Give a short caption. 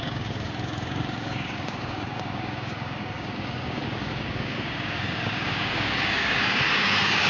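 Road traffic: a vehicle engine running steadily.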